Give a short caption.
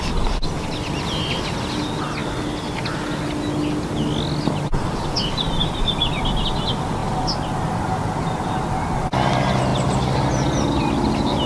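Several small birds singing and chirping, their calls overlapping, over a low steady hum.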